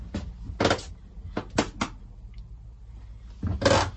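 A few short knocks and rustles from handling and moving about in a small cabin, with a longer rustle near the end, over a low steady hum.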